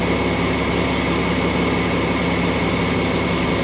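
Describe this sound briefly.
Vehicle engine running with a steady, unchanging drone, heard from inside the cab.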